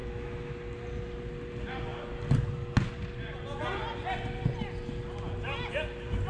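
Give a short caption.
Indoor soccer play on artificial turf: a ball being kicked and bouncing, with sharp knocks off the boards, and players' shouts and calls.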